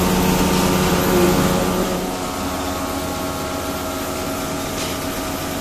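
Milking machine running with a steady mechanical hum; its lower note drops away about two seconds in.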